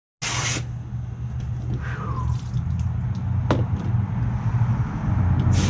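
Garden hose water spraying into a K&N cone air filter and splashing onto concrete. It hisses loudest just after the start and again near the end, with quieter running and splashing in between while the filter is handled.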